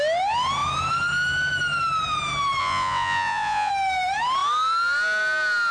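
Ambulance siren wailing: its pitch climbs over about two seconds, sinks slowly, then climbs again, over a low engine rumble. It cuts off suddenly near the end.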